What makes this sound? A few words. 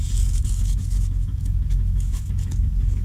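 razor blade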